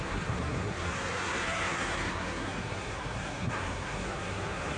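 Road traffic: a steady rumble of vehicles with a hiss that swells and fades about two seconds in.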